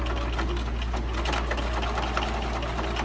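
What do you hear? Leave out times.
Computerized electric sewing machine stitching a seam.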